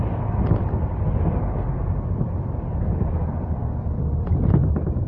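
Steady low engine and road rumble inside a moving double-decker bus, heard from the upper deck, with a few sharp rattles or knocks about four and a half seconds in.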